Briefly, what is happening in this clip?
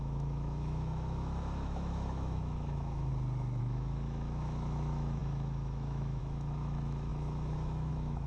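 ATV engine running as the machine drives along a dirt trail.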